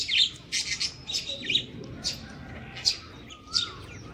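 Kingfisher nestlings giving short, high-pitched begging calls, about two a second in an irregular series, as they wait to be hand-fed small fish.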